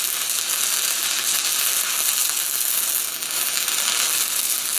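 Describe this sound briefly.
6010 stick electrode arc crackling steadily during a downhill hot pass on steel pipe, run at about 86 amps.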